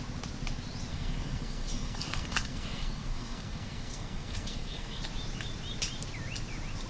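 Outdoor orchard ambience: a steady low rumble of wind on the microphone, with a few sharp clicks scattered through and small birds chirping briefly in the middle.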